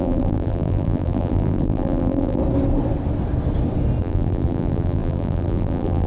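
Cabin noise of an MTR East Rail Line R-train EMU running along the line: a steady low rumble of wheels on track. A level hum swells in and out about three times, near the start, around two to three seconds in, and near the end.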